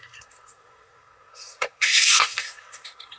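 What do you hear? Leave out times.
Handling noise from a handheld camera being swung about: scattered sharp clicks and rustles.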